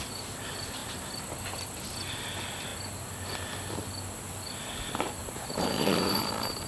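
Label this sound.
rustling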